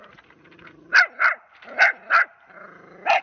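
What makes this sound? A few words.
dog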